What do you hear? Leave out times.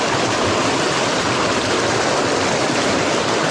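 Steady rush of a small mountain creek pouring over rocks into a pool.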